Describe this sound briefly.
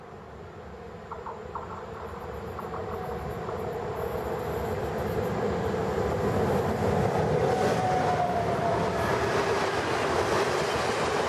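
A freight train of covered wagons approaching and running past close by, its wheels clattering on the rails.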